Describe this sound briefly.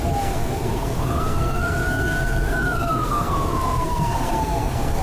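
Emergency vehicle siren in a slow wail.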